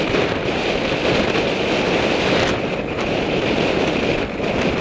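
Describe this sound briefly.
Steady wind rushing over a Contour HD action camera's microphone as a road bicycle rides at about 25 mph in a race pack.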